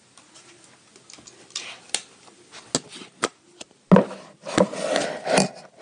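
Handling noise from the camera being picked up and set back upright: scattered clicks and knocks, the loudest about four seconds in, then a stretch of rubbing and fumbling with more knocks.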